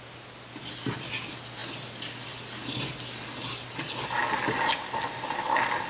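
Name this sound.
sugar syrup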